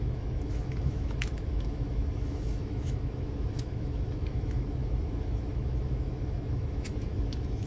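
Steady low hum inside a car cabin, with a few faint clicks.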